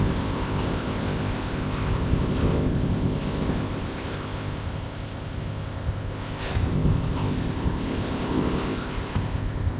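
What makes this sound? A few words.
ocean waves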